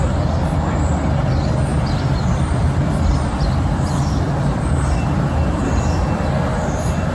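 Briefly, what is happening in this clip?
Backyard songbirds chirping.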